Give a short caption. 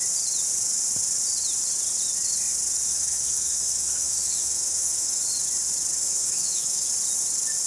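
Steady high-pitched chorus of insects, with small short chirps scattered through it and a couple of brief quick trills.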